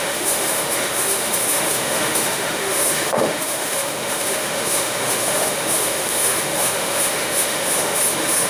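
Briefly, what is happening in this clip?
Thin plastic covering film rustling and crinkling as hands stretch it tight over a light wooden frame, with a handful of short sharp clicks scattered through.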